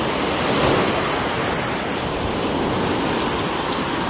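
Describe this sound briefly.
Ocean surf breaking and washing up onto a sandy beach.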